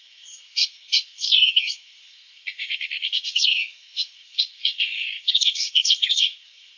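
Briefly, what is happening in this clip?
Songbirds chirping and calling continuously: many short, high notes and quick downward sweeps.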